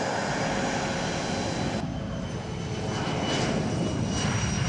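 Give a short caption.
Twin tail-mounted turbofan engines of an RCAF CC-144 Challenger jet running with a steady whine and rush while taxiing.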